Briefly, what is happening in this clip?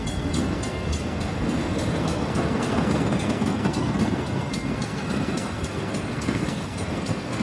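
Freight cars of a long train, container cars among them, rolling steadily past a grade crossing: a continuous rumble of wheels on rail with faint clickety-clack, and several steady high ringing tones above it.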